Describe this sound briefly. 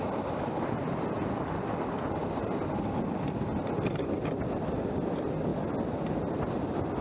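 Steady rush of wind over the microphone mixed with the roar of a downhill board's wheels rolling fast on asphalt, with a few small knocks from bumps in the road.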